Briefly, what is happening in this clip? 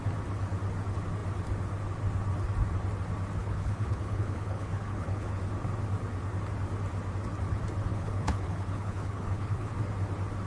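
Steady low hum of background noise, with a few faint clicks.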